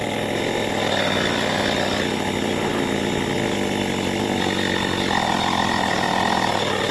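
GOOLOO battery-powered portable tire inflator, a small air compressor, running steadily under load while filling a flat truck tire, heard close up.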